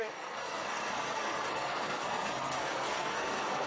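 A fishing boat's engine running steadily, heard as an even rushing hiss with no clear beat or tone. A man's drawn-out voice trails off at the very start.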